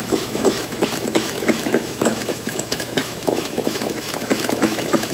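Wire whisk beating thick pastry cream in a glass bowl: soft wet strokes, about two or three a second, as the lemon juice is mixed into the cream.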